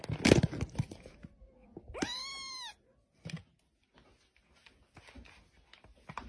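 A kitten meows once, a single arching call about two seconds in. Crackling, clicking handling noise comes before it, and faint rustling follows.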